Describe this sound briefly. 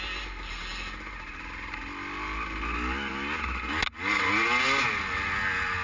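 A 250 cc Honda motocross bike's engine is ridden hard, revving up and down as it accelerates and shifts, with wind rumbling on a helmet-mounted microphone.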